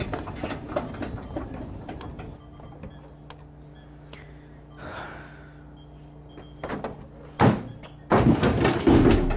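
A microwave oven's door and a stuffed toy being handled: soft clicks and rustling, then a sharp clack about three-quarters of the way in, followed by a second or so of louder clattering.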